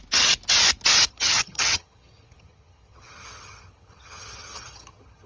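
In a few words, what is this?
spray gun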